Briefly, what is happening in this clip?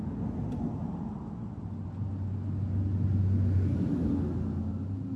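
Road traffic passing on a highway.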